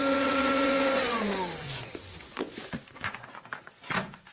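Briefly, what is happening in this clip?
Canister wet-and-dry vacuum cleaner running steadily.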